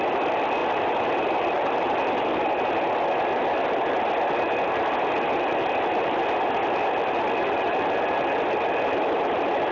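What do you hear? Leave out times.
Broad Street Line subway car running at speed, heard from inside the car: a loud, steady rush of wheels on rail, with a faint high whine coming and going.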